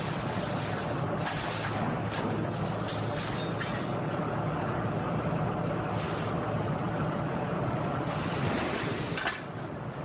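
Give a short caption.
Diesel engine and hydraulics of a Liebherr 904 wheeled material handler working a scrap grapple, a steady running drone. A few sharp clanks of scrap metal break through.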